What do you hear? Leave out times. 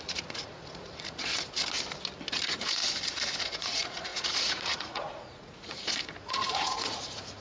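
Plastic bubble wrap crinkling and crackling as it is pulled off and unwrapped by hand.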